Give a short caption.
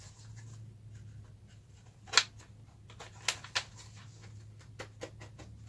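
Plastic and metal parts of a VW fresh-air blower box being handled and fitted together on a workbench: scattered clicks and knocks.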